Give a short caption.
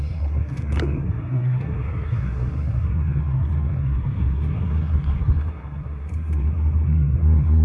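A vehicle engine's low, steady rumble.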